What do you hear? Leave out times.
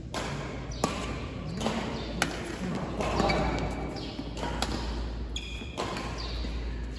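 Badminton rally on an indoor court: several sharp racket strikes on the shuttlecock.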